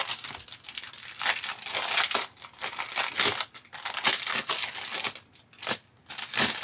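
Clear plastic packaging sleeve crinkling and rustling as it is opened by hand and the contents are slid out, in irregular bursts with two sharper crackles, about three seconds in and near the end.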